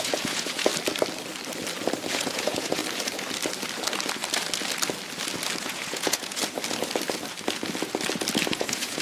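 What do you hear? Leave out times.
Dense crackling, scratchy noise made of many small clicks.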